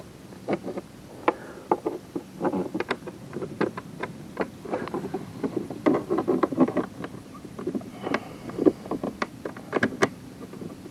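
Scattered light clicks, taps and knocks at irregular intervals as hands handle the plastic kayak hull and its drive-well fittings.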